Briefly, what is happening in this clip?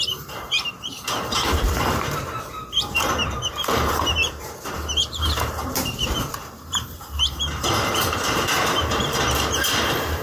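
Green junglefowl chicks peeping in short, high chirps throughout, with several stretches of wing fluttering and scuffling as they crowd together in a wire cage.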